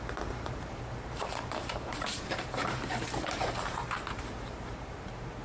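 Pages of a glossy paper booklet rustling as they are turned by hand, a run of short crisp rustles and flicks, mostly between about one and four seconds in.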